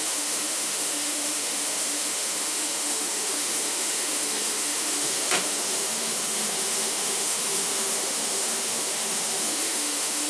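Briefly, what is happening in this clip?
Shower running steadily behind the curtain: a constant hiss of water spray.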